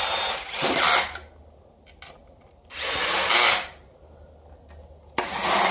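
Cordless driver with a socket bit running in the bolts of an aluminium oil pan to snug them up, in three short runs of about a second each. Each run gets louder just before it stops, as the bolt seats.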